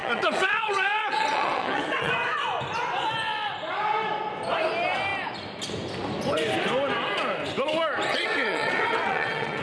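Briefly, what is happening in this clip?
Basketball game on a hardwood gym court: the ball bouncing as it is dribbled, many short high squeaks of sneakers on the floor, and shouts, all echoing in the gym.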